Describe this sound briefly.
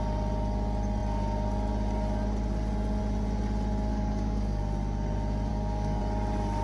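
Kioti compact tractor's diesel engine running steadily under load while pulling a plow through the soil, with a higher whine over the engine hum that shifts slightly in pitch a few times.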